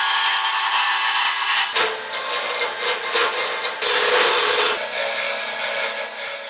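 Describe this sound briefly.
Small wood lathe running while a turning chisel cuts a spinning oak handle blank, a steady motor hum under the scrape of the tool.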